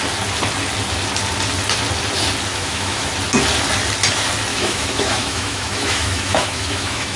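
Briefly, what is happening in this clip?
Chicken adobo simmering and sizzling in its dark sauce in a frying pan: a steady bubbling crackle.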